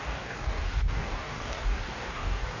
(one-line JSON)
{"title": "Rue de Vars, Chindrieux, France - Orage chaotique", "date": "2022-06-30 18:05:00", "description": "Orage très irrégulier avec pluie imprévisible, les coups de tonnerre se déroulent sans grondements prolongés, captation depuis une fenêtre du premier étage.", "latitude": "45.82", "longitude": "5.85", "altitude": "280", "timezone": "Europe/Paris"}